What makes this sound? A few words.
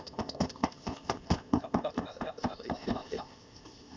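clicks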